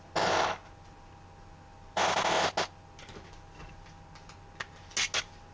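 Sheets of paper and cardstock being handled and slid on a cutting mat: a few short rustles, with two quicker, sharper ones near the end.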